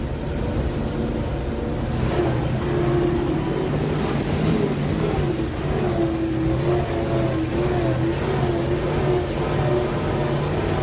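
GAZ-66 truck's V8 petrol engine running under load, heard from inside the cab, its pitch rising and falling a little with the throttle as the truck drives over a rough dirt track.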